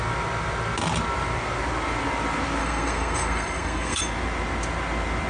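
A small ceramic bowl set down in a stainless steel sink: one sharp clink about a second in, then a lighter tick around four seconds, over a steady low hum.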